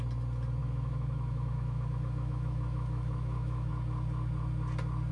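Microwave oven running: a steady low hum with a faint fast pulsing over it, and one faint click about four and a half seconds in.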